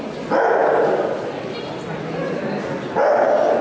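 A dog barking twice, about two and a half seconds apart, each bark echoing in a large hall.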